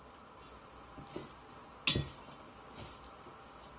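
Salad being tossed with pesto in a bowl: faint squishing of leaves and a few soft clicks of the utensil against the bowl, the sharpest knock about two seconds in.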